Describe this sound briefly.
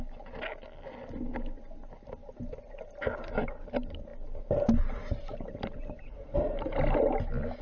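Underwater sound picked up through a speargun-mounted camera's waterproof housing: scattered sharp clicks and knocks from the gun and housing being handled, over churning water noise and a faint steady hum.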